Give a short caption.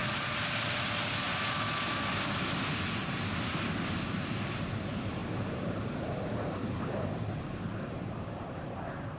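Boeing 787-8 Dreamliner's twin GE GEnx-1B turbofans on the takeoff roll, spooling up to takeoff thrust.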